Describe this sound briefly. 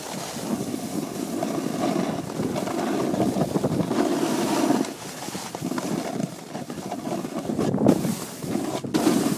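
Sliding down a ski run: a steady rushing hiss of the skis scraping over snow, mixed with wind buffeting the microphone.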